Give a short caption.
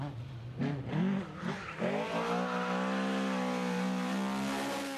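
Rally cars driven hard past one after another: engines revving high and changing gear, pitch rising and falling as each one passes, with tyres skidding on loose gravel.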